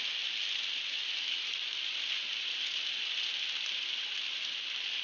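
Heavy rain hitting a car's windscreen, heard from inside the moving car as a steady hiss with a few sharp drop ticks, the clearest about one and a half seconds in and near the end.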